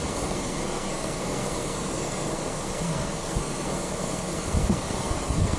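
Steady low background rumble with a faint hum, broken by a few dull low thumps near the end.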